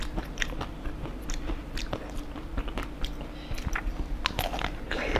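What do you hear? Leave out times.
Close-up eating sounds.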